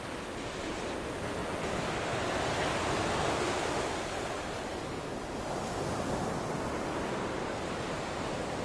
In the beach, Sound of the waves
Zoom H6 MS+ Rode NT4
Yilan County, Taiwan, 26 July 2014, ~16:00